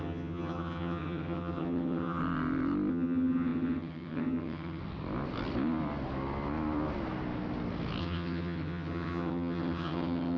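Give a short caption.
Motocross bike engine at racing speed, revving up and down as the rider works through the gears, with the throttle shut off briefly a few times.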